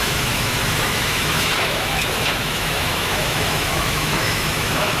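Car body-shop machinery noise: a steady hum and hiss of robots and air-powered equipment, with a few short sharp hisses or clicks about two seconds in.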